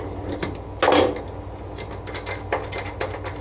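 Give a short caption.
Small metallic clicks and taps of the nuts and washers being worked off a toilet's floor bolts by hand, freeing the toilet from the floor.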